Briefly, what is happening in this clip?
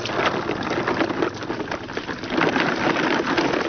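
Large plastic toy dump truck's wheels rolling steadily over wet pavement as it is pulled along on a string, with wind buffeting the microphone.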